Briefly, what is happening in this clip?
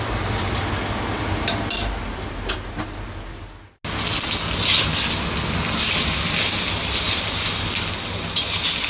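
Egg and enoki mushroom omelette batter sizzling and crackling as it fries in hot oil in a steel wok.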